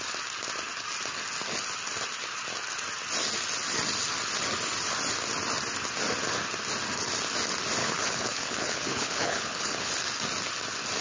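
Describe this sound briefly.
Meat grilling in a wire grill basket over hot charcoal: a steady sizzling hiss with many small crackles and pops.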